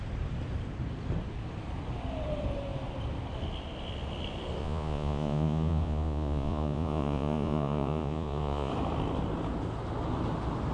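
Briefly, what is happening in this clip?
Road noise of a car driving through traffic.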